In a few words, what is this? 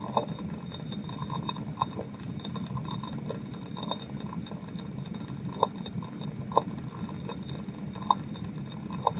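heating water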